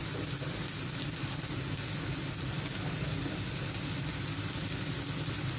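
Chicken strips sizzling in hot oil in a black griddle pan, a steady crackling hiss with a low hum underneath.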